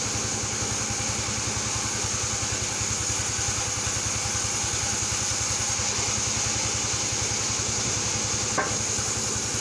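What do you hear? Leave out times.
Large sawmill band saw running steadily while albizia boards are fed through and ripped into lumber, with a few sharp clicks along the way.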